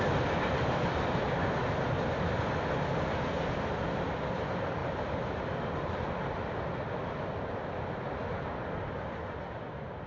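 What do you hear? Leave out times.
Freight train cars rolling past at track speed.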